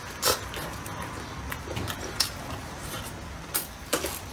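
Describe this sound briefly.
Close-miked eating.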